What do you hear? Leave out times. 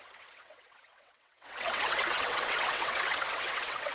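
Running water of a shallow gravel-bed brook, a rushing hiss that comes in several stretches, each starting abruptly and fading away.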